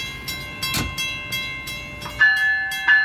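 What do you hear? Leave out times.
A grade-crossing warning bell rings in rapid, even strikes as a Brightline passenger train with Siemens Charger SCB-40 locomotives passes slowly.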